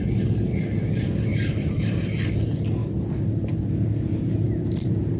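Low, steady rumble of wind and handling noise on the microphone, with a few faint clicks and one sharp click about four and a half seconds in.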